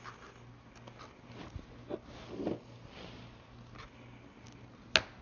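Kitchen knife cutting soft biscuit dough into small cubes on a plastic cutting board: scattered taps of the blade on the board, the sharpest shortly before the end, over a faint steady low hum.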